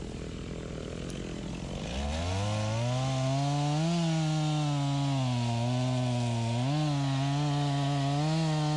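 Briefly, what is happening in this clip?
Two-stroke chainsaw cutting into a grevillea trunk at high revs, its pitch sagging and recovering several times as the chain loads up in the wood.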